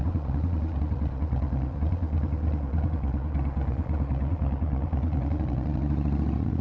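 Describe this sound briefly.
Harley-Davidson V-twin motorcycle engine and exhaust under way, heard from the rider's seat.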